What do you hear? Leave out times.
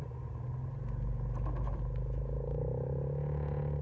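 ATV engine running on a dirt trail ride.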